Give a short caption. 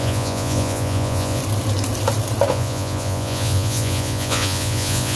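Rice sizzling in hot oil in a non-stick kadai as it is stirred with a spatula.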